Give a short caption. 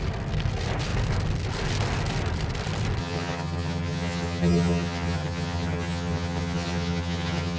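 Rain hitting a car's windshield, heard from inside the moving car over a steady low rumble of engine and road.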